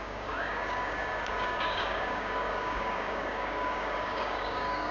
L'Aquila, Piazza Chiarino - 42.35307, 13.39895
L'Aquila AQ, Italy